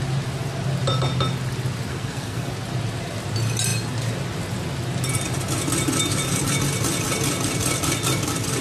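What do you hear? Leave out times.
Metal wire whisk beating against a glass bowl.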